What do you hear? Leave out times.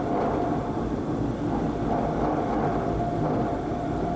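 Taoyuan Airport MRT express train running through a tunnel, heard from inside the driver's cab.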